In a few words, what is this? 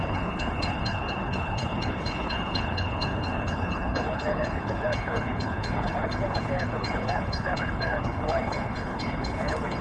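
crossing bell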